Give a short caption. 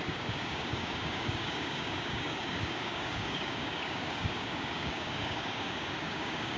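Steady rushing of a muddy flood torrent pouring through a bridge's piers. A few brief low thumps of wind on the microphone come through.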